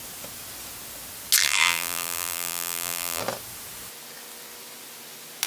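Aluminium beer can opened by its pull tab: a sharp double crack with a short hiss of escaping gas about one and a half seconds in. The sound cuts to dead silence about four seconds in, with a small click just before the end.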